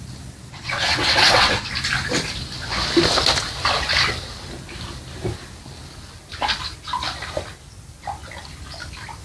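Wet squelching and sloshing of a waterlogged mat of roots and pond grass being handled and pulled apart by hand, busiest from about half a second in to the middle, with one sharp click partway through and a few smaller wet bursts later on.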